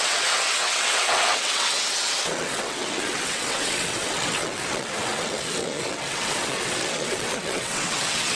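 A pressure washer's jet hisses steadily against a mud-caked enduro motorcycle for a little under three seconds. The sound then changes suddenly into a rougher, deeper rushing noise that carries on steadily.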